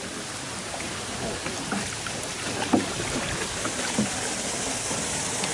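Hand-rowed wooden sampans moving along a narrow canal: oars dipping and splashing in the water, with small clicks, a sharp knock about two and a half seconds in, and a high hiss for the last two seconds.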